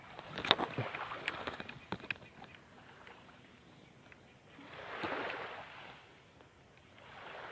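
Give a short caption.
Small waves washing in at the water's edge.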